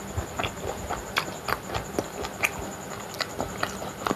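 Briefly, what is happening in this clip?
A person eating mutton curry and luchi by hand: chewing with wet mouth clicks and lip-smacks in an irregular run, mixed with fingers working the curry and tearing the soft fried bread.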